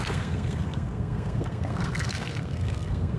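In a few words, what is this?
sea waves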